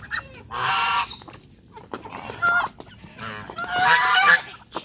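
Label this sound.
goose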